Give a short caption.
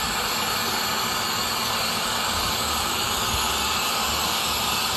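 Bosch Colt palm router on a hobby CNC machine, running steadily at high speed as its fine engraving bit cuts a shallow pass around lettering in a wood board: an even, high-pitched whine over a cutting hiss.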